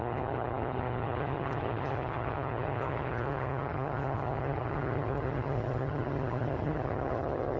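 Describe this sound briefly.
Twin jet engines of an easyJet Airbus A320-family airliner at takeoff power during its takeoff roll.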